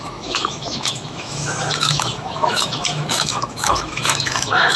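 A person chewing and biting food close to the microphone, a string of short, soft crunches and clicks.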